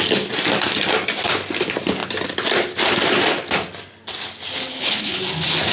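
Brown paper bag crinkling and rustling as it is handled, a quick run of sharp crackles. About three and a half seconds in this gives way to a softer rustle of plastic wrap as a pack of tomatoes is picked up.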